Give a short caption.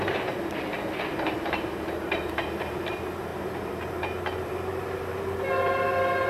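A passenger train hauled by an SY-class steam locomotive rolls away, its wheels clicking over the rail joints and slowly fading.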